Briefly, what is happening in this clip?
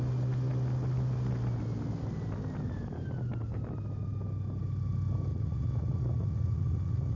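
Airboat engine and propeller running loud and steady.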